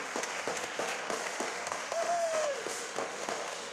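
Audience applauding, with one short rising-and-falling tone about one and a half seconds in.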